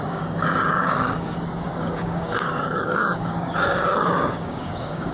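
Golden retriever puppy growling in a few short bursts while tugging on a fabric toy, with a sharp click about halfway through.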